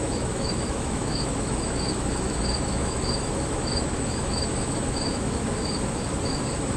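Outdoor insect chorus: a steady high-pitched drone, with a second insect chirping in short, uneven pulses about two to three times a second.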